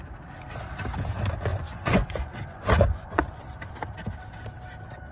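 A Tesla Model 3 cabin air filter's frame rubbing and scraping against the plastic filter housing as it is pushed into its slot, with a few sharp knocks, the loudest about one and a half and two and a half seconds in.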